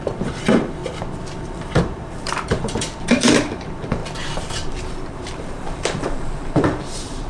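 Bar utensils and dishware being handled: a series of separate clinks and knocks. The loudest comes about half a second in, and a cluster follows around three seconds in.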